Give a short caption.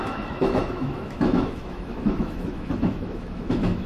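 JR West 221 series electric train running, heard from inside the cab.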